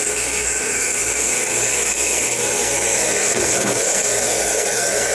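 Kitchen faucet running a steady stream of water into a stainless steel stock pot of deer fat trimmings, with a couple of light knocks about three and a half seconds in.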